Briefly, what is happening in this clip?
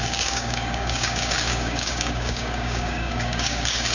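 Basketball trading cards being handled and flipped through by hand close to the microphone: an irregular papery rustling and sliding that swells and fades several times, over a steady low hum.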